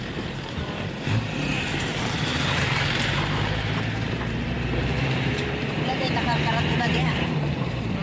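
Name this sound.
vehicle interior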